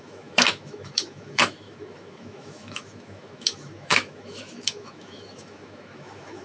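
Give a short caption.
Hard plastic parts of a Bakugan Geogan figure clicking and snapping as they are folded closed by hand: about ten sharp, irregular clicks.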